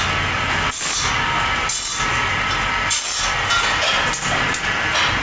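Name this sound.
metalwork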